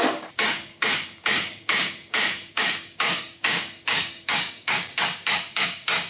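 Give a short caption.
Hand tool working on a car's front brake caliper.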